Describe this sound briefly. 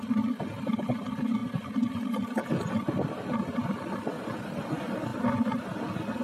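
Motorbike engine running steadily while riding, mixed with wind rushing over the microphone.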